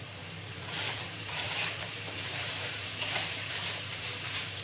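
Porcini and clams sizzling in frying pans on a gas hob, the hiss swelling about a second in. Near the end come a few light metallic clicks as a lid is handled on the clam pan.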